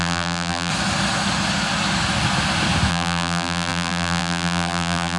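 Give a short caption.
John Deere combine harvesting dry soybeans with an old John Deere 8440 four-wheel-drive tractor and grain cart running alongside it as it unloads on the go; their diesel engines and the threshing machinery make a steady drone.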